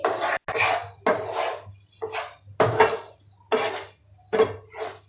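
Wooden spatula stirring and scraping thick wheat-flour halwa (aate ka halwa) around a non-stick pan in about eight quick strokes, less than a second apart. The halwa is at the stage just after the water and sugar are mixed in, when it starts to gather into one mass.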